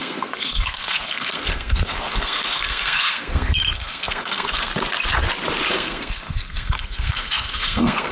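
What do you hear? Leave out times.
Redwood boughs and brush rustling and twigs snapping as someone clambers through slash, with irregular cracks, knocks and scrapes throughout.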